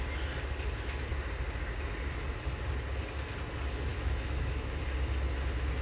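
Sri Lanka Railways Class M11 diesel-electric locomotive approaching with a passenger train, its engine rumbling steadily and growing a little louder as it draws near in the last couple of seconds.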